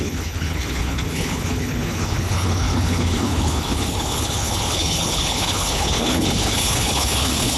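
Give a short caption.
1968 Ford Galaxie's 390 four-barrel V8 running as the car drives slowly toward the camera, its low rumble growing louder as it nears.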